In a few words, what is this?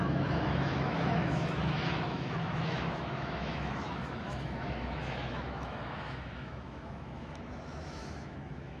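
engine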